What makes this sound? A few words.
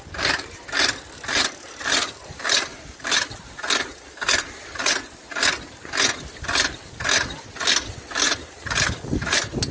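footsteps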